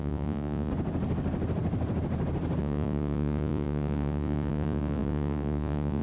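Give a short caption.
Bell 206 JetRanger turbine helicopter running with its rotor turning: a loud, steady turbine-and-rotor drone.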